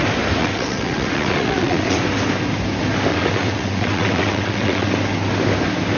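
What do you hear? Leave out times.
Plastic ball-pit balls shifting and rustling in a steady wash as a child wades through the pit, over a constant low hum of the indoor play area.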